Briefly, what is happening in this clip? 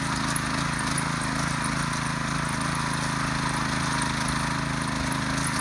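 Ruris DAC 7000 ACC2 motor hoe (rotary tiller) running steadily under load, its tines churning through dry garden soil.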